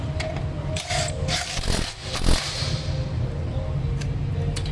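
Makita DTW700 18V cordless impact wrench running briefly on a car wheel's lug nut, from about a second in to nearly three seconds, with metallic scraping and clinking from the nut and socket.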